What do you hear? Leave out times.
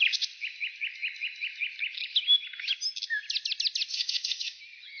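Birdsong: many chirps and whistled notes with several fast rattling trills, some calls overlapping.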